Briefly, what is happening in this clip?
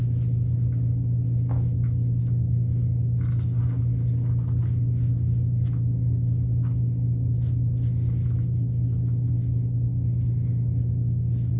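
A steady low hum with scattered soft clicks and rustles from a gloved hand working a tint brush and comb through relaxer-coated hair.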